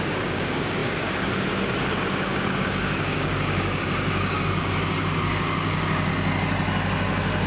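A 2008 Chevrolet Silverado 2500HD's LMM Duramax 6.6-litre V8 turbodiesel idling steadily, with its emissions equipment deleted.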